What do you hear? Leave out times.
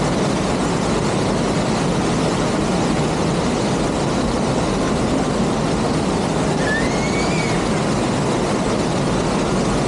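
Steady roar of a large waterfall, an even rushing noise with no breaks.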